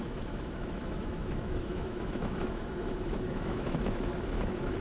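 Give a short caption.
Wind rumbling on the microphone outdoors.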